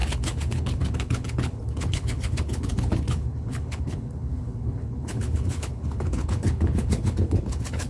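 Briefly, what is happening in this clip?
Crumpled aluminium foil dabbed rapidly and repeatedly on a painted canvas, a fast run of crinkly taps that stops briefly a few times. A steady low hum runs underneath.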